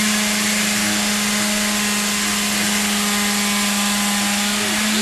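A small motor running steadily at one constant high pitch, with a hiss over it.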